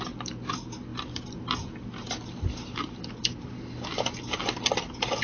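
A person chewing a tortilla chip dipped in nacho cheese: quiet, irregular crunches, coming more often in the second half.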